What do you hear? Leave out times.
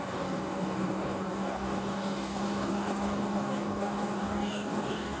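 Auto-rickshaw engine running steadily with road and traffic noise, heard from inside the open cab.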